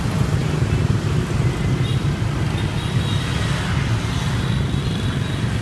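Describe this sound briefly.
Steady traffic on a busy street crowded with motorbikes and cars, a continuous low drone of engines and tyres.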